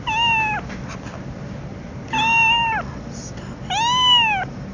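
Young kitten meowing three times, about a second and a half apart, each meow rising and then falling in pitch.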